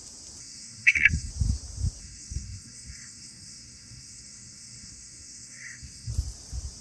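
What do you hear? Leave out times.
Bulbuls at the nest giving short, high chirps in scattered clusters over a steady high hiss, with a few low thumps.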